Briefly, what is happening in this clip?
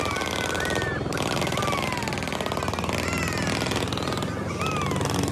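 Helicopter rotor beating in a fast, even chop, loud and close.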